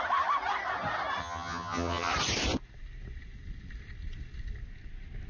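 Loud laughing mixed with wind noise that cuts off abruptly about two and a half seconds in. Then a quieter steady rush of skis sliding over packed, scraped snow, with wind rumbling on the microphone.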